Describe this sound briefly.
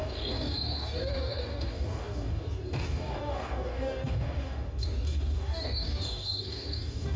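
Volleyball rally in a large, echoing gym: sharp ball hits, sneakers squeaking on the hardwood floor, and players' voices calling out over steady hall noise.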